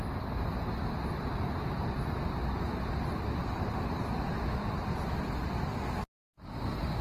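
Steady low rumble with a hiss above it and a faint, steady high tone, cutting out for a moment about five and a half seconds in.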